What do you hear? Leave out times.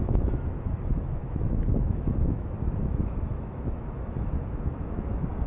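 Wind buffeting a body-worn camera's microphone outdoors.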